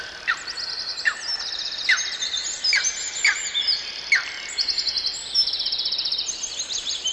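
Small songbirds singing over a faint steady hiss. Rapid high trills repeat throughout, and short downward-sliding notes come about seven times in the first half or so.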